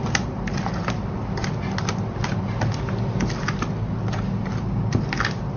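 A spatula stirring thick wheat-flour, sugar and water batter in a plastic bowl: irregular light clicks and taps, several a second, as it knocks and scrapes the bowl. A low steady hum lies underneath.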